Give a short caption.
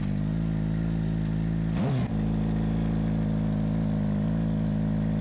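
Suzuki GSX-R600 K6 inline-four with a Micron shorty exhaust, running steadily close by.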